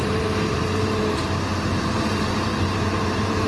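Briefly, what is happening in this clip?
Diesel engines of hydraulic excavators running steadily as they dig, with their pitch shifting now and then as the hydraulics take load.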